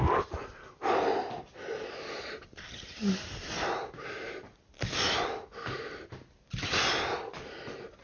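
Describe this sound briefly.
A man breathing hard and fast under heavy exertion.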